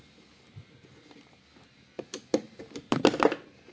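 Sharp metal clicks and a short clatter as a tool and the charger's wire leads are worked at the terminal bolts of a small motorcycle dry battery, with the loudest clatter about three seconds in.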